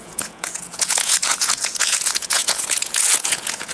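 Plastic and foil card wrapping crinkling in the hands as a trading card is unwrapped, a dense, irregular run of sharp crackles.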